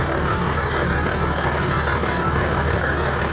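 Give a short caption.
ARB twin air compressor running steadily, a dense rapid pulsing over the idling engine, while inflating a 4WD's tyres from off-road to road pressure.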